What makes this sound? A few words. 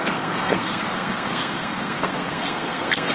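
bird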